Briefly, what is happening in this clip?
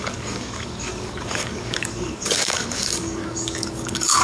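Mouth-closed chewing of crunchy spiced cracker chips.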